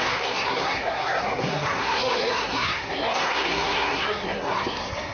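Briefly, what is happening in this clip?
A large group of children chattering and calling out all at once, many high voices overlapping in a continuous hubbub.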